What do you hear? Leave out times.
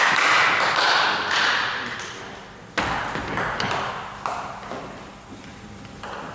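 Table tennis rally: the ball clicking off bats and table again and again, each hit ringing on in the hall.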